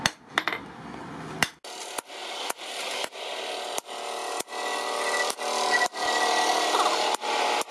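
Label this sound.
hammer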